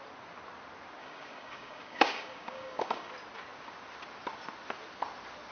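A tennis ball struck by a racket on a clay court: one sharp pop about two seconds in, then a few fainter knocks.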